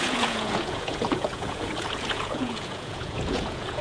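Water sloshing and lapping against the side of a small open boat, with scattered small splashes and ticks. A short, louder burst of splashing noise comes about four seconds in.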